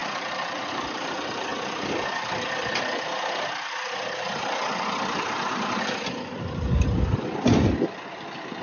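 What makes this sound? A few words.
excavator engine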